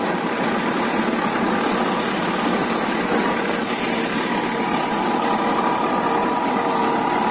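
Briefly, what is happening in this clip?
Swaraj 855 tractor's turbocharged three-cylinder diesel engine running steadily under load while pulling a harrow, with a steady high tone over the engine noise.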